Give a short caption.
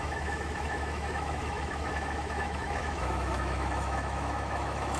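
Workshop machinery running steadily: a continuous low engine-like drone with a faint steady whine above it.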